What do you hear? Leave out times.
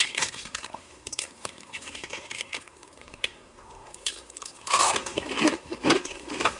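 Close-miked eating sounds.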